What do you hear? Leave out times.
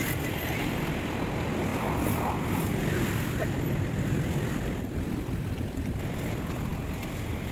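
Busy city street: a steady rumble of road traffic, with wind buffeting the microphone.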